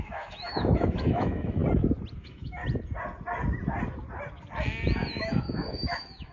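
Shepherd's whistle commands to a working sheepdog: short high whistled notes and glides, then one long held whistle about four and a half seconds in, over a low irregular buffeting noise.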